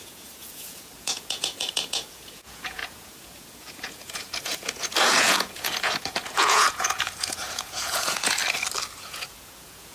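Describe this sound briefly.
A quick run of about seven sharp clicks from a clear plastic glitter container being handled.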